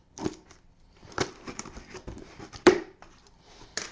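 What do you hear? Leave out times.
Cardboard box being opened by hand: flaps pulled up and folded back, with rustling, scraping and a few sharp clicks.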